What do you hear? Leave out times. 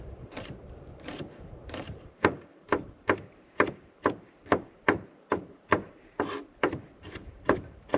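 Chef's knife chopping vegetables on a wooden cutting board.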